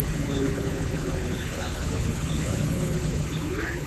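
Volvo B12BLE bus heard from inside the cabin while driving: a steady low rumble of its rear-mounted six-cylinder diesel engine and road noise, with faint drivetrain tones shifting in pitch.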